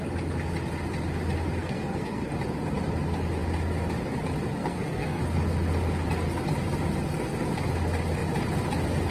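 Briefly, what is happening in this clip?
Kubota DC-105X combine harvester's diesel engine running steadily while cutting rice in a muddy field.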